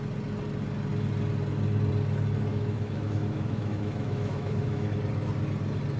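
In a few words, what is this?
lawn mower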